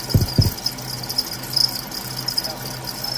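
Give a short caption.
Crickets chirring steadily at a high pitch.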